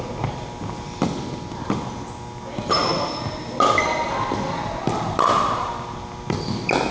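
Pickleball play echoing in a gym: about eight sharp, irregularly spaced pops of paddles hitting the plastic ball and the ball bouncing on the hardwood floor, several with a short ringing after them.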